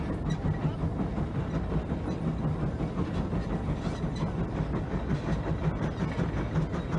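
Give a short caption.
Steady, rhythmic clatter of a giant multi-bottom plow on the move, drawn through the soil by a steam traction engine.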